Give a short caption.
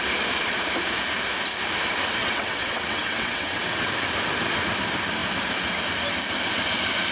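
Electric-hauled freight train of covered hopper wagons rolling past close by, steel wheels on the rails giving a steady rumble with several high ringing tones and occasional clicks.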